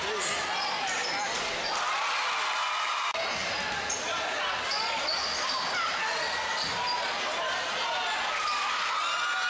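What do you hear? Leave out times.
Live sound of a basketball game in a crowded gym, echoing: crowd voices and shouts, with a ball bouncing on the court and sneakers squeaking, broken by a few abrupt edits between clips.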